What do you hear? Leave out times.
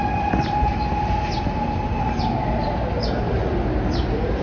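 Emergency vehicle siren wailing in slow cycles.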